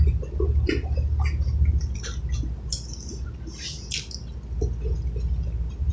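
Close-up chewing of toast with a soft, creamy topping: wet mouth smacks and small crunches at irregular intervals, the sharpest a little past the middle, then a fresh bite near the end.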